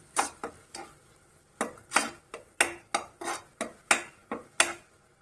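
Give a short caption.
A slotted metal spoon scraping and knocking in a granite-coated pot as masala paste is stirred and fried.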